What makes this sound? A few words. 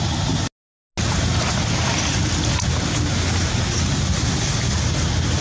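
ambient noise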